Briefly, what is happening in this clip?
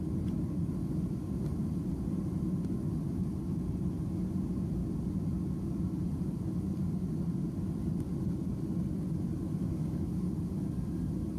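Boeing 757-200 jet engines spooling up to takeoff power and the takeoff roll, heard inside the cabin.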